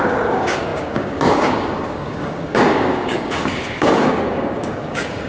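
Tennis balls struck hard by rackets in a rally, four sharp hits about 1.3 seconds apart with a couple of fainter knocks between, each hit echoing in a large indoor hall.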